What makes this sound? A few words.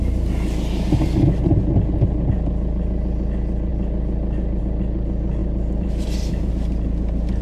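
car engine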